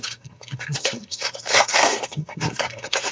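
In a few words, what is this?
foil wrapper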